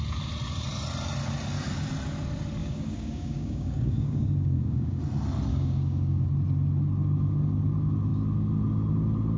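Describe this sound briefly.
Car engine and tyre noise heard from inside the cabin while driving, a steady low rumble. Several brief swells of rushing noise pass over it.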